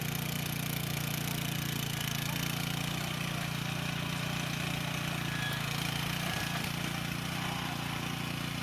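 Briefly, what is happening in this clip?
Small petrol engine of a walk-behind garden tiller running steadily at an even pitch while the tiller works the soil.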